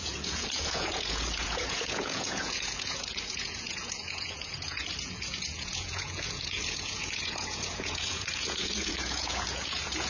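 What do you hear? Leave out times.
Muddy floodwater trickling and sloshing: a steady watery hiss with many small splashes and a low rumble underneath.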